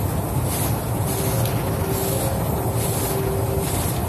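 Airbrush spraying touch-up paint onto a car body panel in repeated short hissing bursts, over a steady low rumble.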